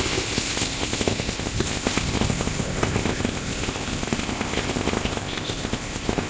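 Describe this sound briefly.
Heavy rain mixed with hail beating on pavement and parked cars: a dense, steady hiss shot through with many sharp ticks of hailstones striking hard surfaces.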